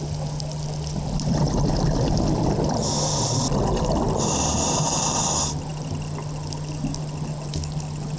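Scuba diver breathing through a regulator, heard underwater: a stretch of crackling, gurgling exhaled bubbles from about a second in, with two spells of regulator hiss around the middle, then back to a quieter background.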